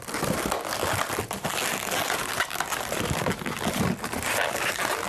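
Latex twisting balloons, a clear 260 around blue bubbles, rubbing against each other and against the hands as the clear balloon is tied off: a continuous, irregular rubbing with many short sharp clicks.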